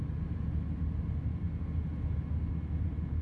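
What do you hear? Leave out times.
Steady cabin noise of an Airbus A319-100 climbing out after takeoff, heard from a seat over the wing: a deep, even rumble of engines and airflow with a few faint steady tones above it.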